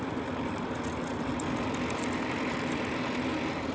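Steady rolling noise of a touring bicycle on highway bitumen: the tyres hiss and hum on the road surface without a break.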